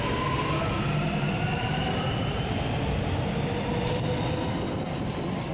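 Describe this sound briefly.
Electric suburban train in an underground station pulling away.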